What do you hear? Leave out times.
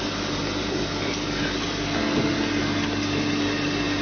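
Steady machinery hum with a constant low tone, from running shipboard machinery.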